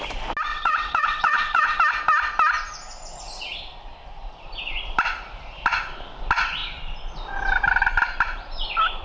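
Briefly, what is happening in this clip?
Wild turkey calling.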